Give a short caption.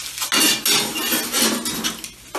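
Metal clinking and clattering in three bouts: small steel butt-weld clamps and sheet-steel patch pieces handled on a steel workbench top.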